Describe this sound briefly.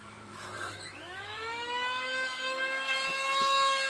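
Electric motor of a woodworking machine giving a high, steady whine.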